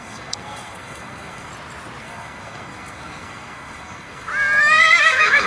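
A horse neighing once near the end: a loud whinny lasting about a second and a half, rising at the start and then quavering, over a steady outdoor hiss.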